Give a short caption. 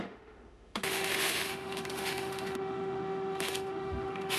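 A few knocks and clatter of kitchenware.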